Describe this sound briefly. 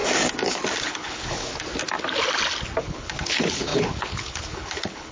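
A hooked rainbow trout splashing at the water's surface in irregular bursts as it is brought to a landing net.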